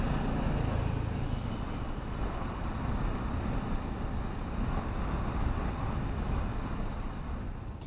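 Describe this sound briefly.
Motorcycle riding along a town road: steady wind rush on the microphone over the bike's engine running.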